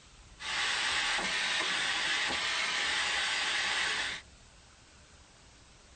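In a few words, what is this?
gas torch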